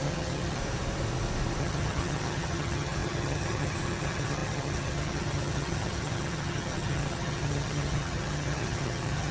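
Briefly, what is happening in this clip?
Steady engine and road noise inside a moving car's cabin.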